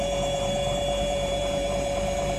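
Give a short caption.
Whirlpool FL 5065 front-loading washing machine on a 600 rpm spin.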